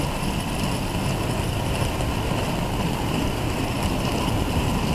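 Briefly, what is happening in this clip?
Model railway mineral train running along the track, heard from on board a wagon.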